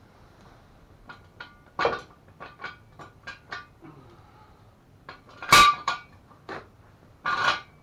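Metal clinks and clanks, as of tools and steel parts being handled and set down. There are several separate knocks with a ringing metallic tone, the loudest about five and a half seconds in.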